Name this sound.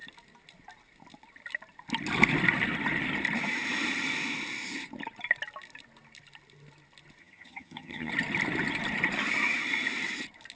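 scuba bubbles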